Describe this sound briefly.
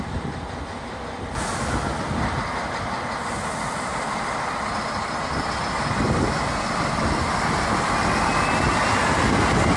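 Diesel railcar of the Stadler RegioShuttle type (class 650) running right beside the platform, its engine sound building steadily louder.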